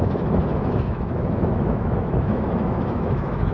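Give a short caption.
Steam train hauled by W class locomotive W934 passing close by, its carriages rolling past on the narrow-gauge line.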